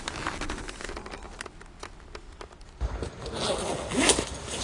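Small clicks and scrapes as a motorcycle helmet with an intercom headset is pulled off, then a jacket zipper being pulled open with fabric rustling in the second half.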